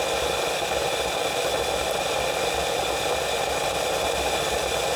Sound effects > Objects / House appliances
Boiling Water 02
A Rode M5 microphone was placed above an electric kettle containing one liter of water, which was turned on and allowed to begin boiling. The audio was captured using a Zoom H4N multitrack recorder. Then normalized with Audacity.
boiling, electric, hot, kettle, steam, zoom-h4n